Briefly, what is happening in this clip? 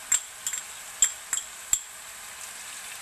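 Chicken pieces frying in oil in a metal pot with ginger-garlic paste, a steady sizzle. A metal spoon clinks against the pot and containers a dozen or so times at irregular intervals as ingredients are spooned in and stirred.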